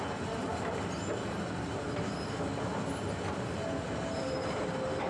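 Electric MTR East Rail line train running at the platform below: a steady rail rumble with scattered clicks, and near the end a whine that steps down in pitch twice as the train slows.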